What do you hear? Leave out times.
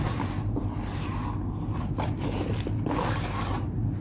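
Cardboard box being handled and opened by hand. A few taps and scrapes come first.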